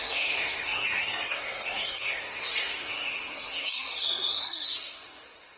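Songbirds singing, several at once, in overlapping short phrases, fading out about a second before the end.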